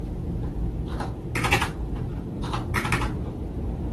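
Computer keyboard being typed on: short bursts of keystrokes entering numbers into fields, with clusters about one and a half and three seconds in.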